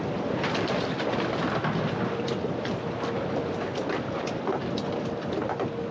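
Wind and choppy water washing around a small fishing boat's hull, with irregular sharp clicks and knocks from the boat and fishing gear.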